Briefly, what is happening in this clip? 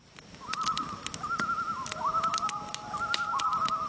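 Repeated wavering, trilling calls, several overlapping, from birds or other animals, over scattered sharp clicks or crackles.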